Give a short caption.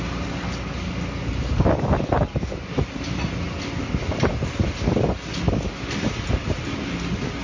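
Long-line fishing boat's engine running steadily.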